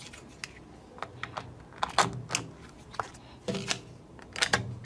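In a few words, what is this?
magnetic balls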